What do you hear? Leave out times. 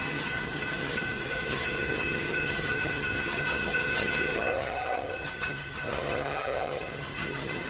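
Level-crossing warning bell ringing in a steady rapid pulse while a train's rumble builds.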